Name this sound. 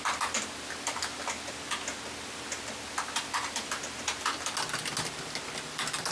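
computer keyboard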